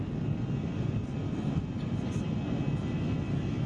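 Airbus A320 jet engines and rolling rumble heard from inside the cabin while the airliner moves along the runway: a steady, low, dense roar.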